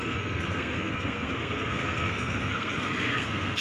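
Freight train of oil tank wagons rolling past on the adjacent track: a steady rumble of steel wheels on rail, even in level throughout.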